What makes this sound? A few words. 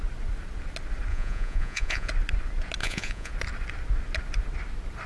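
grass brushing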